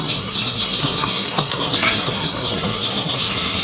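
Small birds chirping repeatedly over a steady low background hum, with a kitchen knife slicing shallots on a plastic cutting board.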